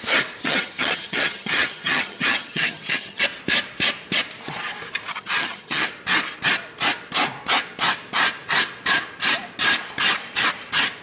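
Hand foam rasp scraping down a carving-foam fish body in fast, even back-and-forth strokes, about three to four a second, with a short break in the rhythm about halfway. It is the rough shaping of a walleye body, taking material off the edges.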